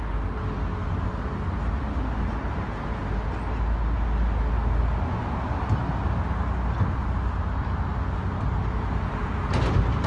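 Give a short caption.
Caterpillar hydraulic excavator's diesel engine running as it digs and loads soil: a steady low rumble that swells and eases, with a faint tone coming and going.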